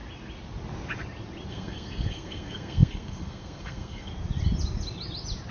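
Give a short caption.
Songbirds singing.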